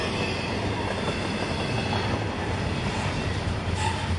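Double-stack intermodal container train rolling past close by: a steady, loud rumble of freight cars' steel wheels on the rails.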